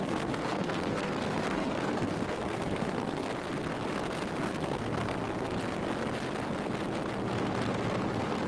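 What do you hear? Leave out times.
Can-Am Spyder three-wheeled motorcycle engine running at a steady cruise, with wind rushing over the microphone.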